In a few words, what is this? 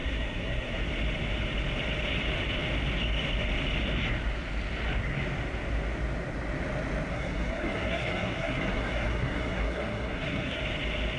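wind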